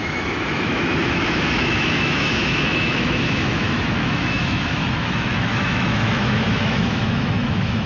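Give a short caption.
Jet airliner's engines spooling up.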